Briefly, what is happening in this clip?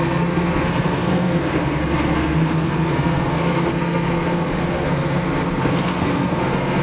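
Scania K93CRB bus on the move, heard from inside: its rear-mounted nine-litre six-cylinder diesel engine running, its pitch rising and falling as the bus speeds up and changes gear, over steady road noise.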